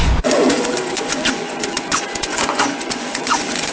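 Hand socket ratchet clicking in short, irregular strokes as the bolts of a clutch pressure plate are tightened on the engine.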